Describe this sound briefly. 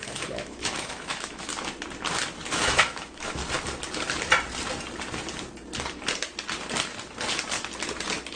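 Frozen crinkle-cut fries clattering into a nonstick air fryer basket as they are poured and shaken out of their bag, a dense, irregular run of small hard clicks and knocks with some bag crinkling.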